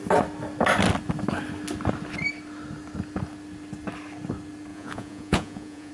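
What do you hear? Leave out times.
Handling noise.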